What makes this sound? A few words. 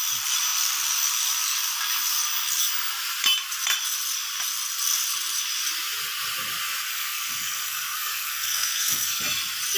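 metalworking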